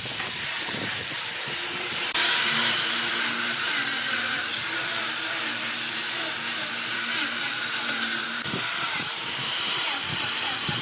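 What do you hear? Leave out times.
Electric angle grinder with a sanding disc running against wooden timber. Its motor whine dips and recovers over and over as the disc is pressed into the wood.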